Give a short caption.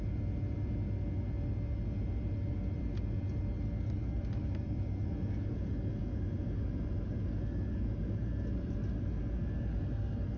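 Boeing 737-700's CFM56-7B turbofan engines at takeoff power during the takeoff roll, heard from inside the cabin.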